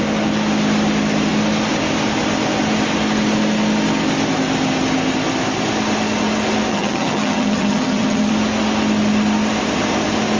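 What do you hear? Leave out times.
Supercharged 4.6-litre Jeep stroker inline-six engine running at a steady speed on an engine dyno, with a strong steady tone over the engine noise.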